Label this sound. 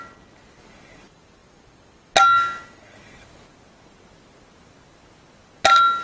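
air rifle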